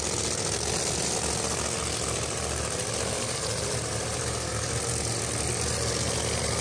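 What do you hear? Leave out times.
Pro Mod drag car's V8 engine running loud and rough.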